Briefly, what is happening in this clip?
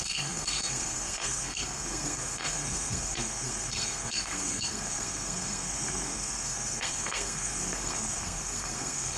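M&M pretzel candies clicking against a ceramic plate as they are picked out one at a time, with small taps as they are set down on a tabletop.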